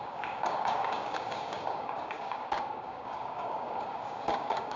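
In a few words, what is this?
airsoft gun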